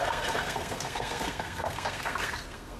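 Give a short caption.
Freshly brewed hibiscus tea poured from a pot through a mesh strainer into a plastic pitcher.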